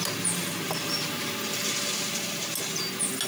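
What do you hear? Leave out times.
Steel wrenches clinking against the hydraulic hose fittings as the 37-degree JIC flare nuts on a backhoe boom cylinder are turned and tightened: scattered sharp metallic clicks.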